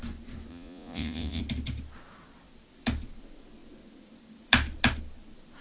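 Computer keyboard keys being pressed. A quick run of about six keystrokes comes about a second in, then a single press, then two more near the end.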